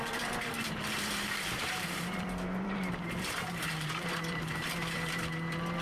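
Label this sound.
rally car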